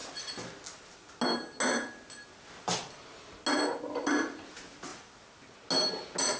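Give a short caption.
Metal chain sprockets clinking as they are set down one after another onto metal wheel hubs and against each other, a string of sharp strikes, several ringing briefly.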